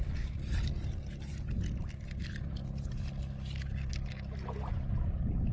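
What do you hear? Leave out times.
A motorboat running steadily under way: a low engine hum, with water splashing and scattered knocks over it.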